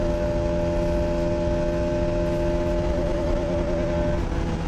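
Bajaj Pulsar RS200's single-cylinder engine running at steady revs under way through a road tunnel, with road and wind rush. The engine note wavers slightly about three seconds in and changes near the end.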